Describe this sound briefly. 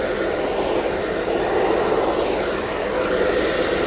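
Handheld hair dryer blowing steadily, its air aimed down onto a wet canvas to push the acrylic paint across it in a Dutch pour; the rush swells slightly now and then as it is moved.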